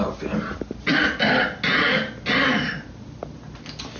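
A man coughing and clearing his throat: four rough bursts in quick succession starting about a second in, then quiet room tone.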